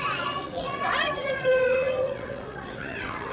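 A young child's high-pitched, excited voice, rising sharply into a squeal about a second in, then holding a long call, over background voices.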